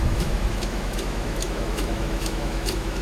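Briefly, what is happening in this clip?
Hand-operated hydraulic pressure test pump being worked.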